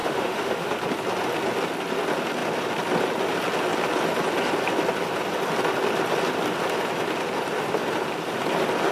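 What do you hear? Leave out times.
Steady rain falling on a car's windshield and body, heard from inside the car as an even, unbroken wash of drops.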